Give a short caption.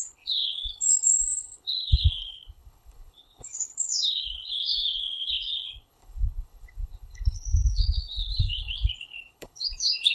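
Birds chirping and singing in quick, varied phrases of high chirps and trills.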